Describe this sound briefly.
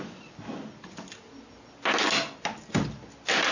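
Hard clattering in several short bursts as a plastic soap mold and its metal fittings are handled and set down on a tabletop.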